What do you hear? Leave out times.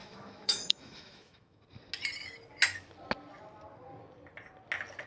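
Kitchenware clinking and knocking: spoons, small spice bowls and a plastic spice container handled around a stainless-steel mixing bowl, in a string of irregular sharp clicks, some with a short metallic ring.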